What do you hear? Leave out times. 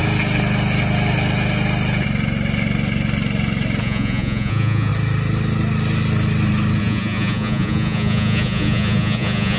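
Tracked remote-control slope mower's engine running steadily while it cuts through tall grass and reeds. The sound changes abruptly a few times between clips.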